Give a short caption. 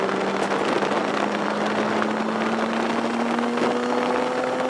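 1973 Datsun 240Z race car's inline-six engine under hard running, heard from inside the cockpit.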